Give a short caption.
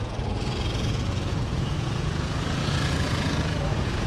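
Street traffic noise.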